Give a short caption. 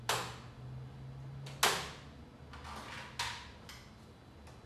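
Plastic clicks and knocks of LED grow-light bars and their clips being handled and fitted onto a PVC pipe frame, a dozen or more sharp hits at irregular intervals, over a low steady hum.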